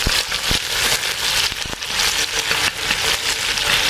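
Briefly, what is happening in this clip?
Sliced onions sizzling steadily in hot sunflower oil in an aluminium wok, stirred with a metal spatula that clicks and scrapes against the pan now and then.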